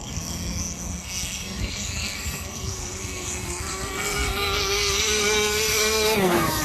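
Small two-stroke petrol engine of a 1/5-scale RC car running at high revs, its note climbing slowly in pitch and loudness over several seconds, then dropping sharply about six and a half seconds in.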